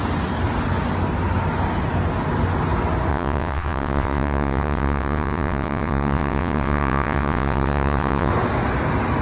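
Steady roar of city traffic heard from a high-rise balcony, a low, even wash of road noise.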